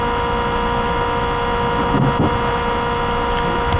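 Low, steady electrical hum with a faint whine made of several fixed tones, the background noise of the recording setup. A short, faint noise comes a little past two seconds in.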